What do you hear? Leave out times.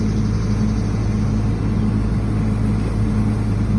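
Mini excavator's engine running steadily at a constant pitch.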